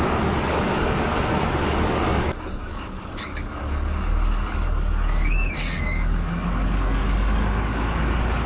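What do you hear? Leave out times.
Ashok Leyland bus's diesel engine running under way with road noise, heard from inside the driver's cab.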